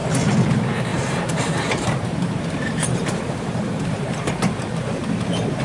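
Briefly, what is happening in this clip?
7¼-inch gauge miniature railway train running along the track, heard from a carriage: a steady low rumble from the wheels with frequent short clicks and knocks from the rails.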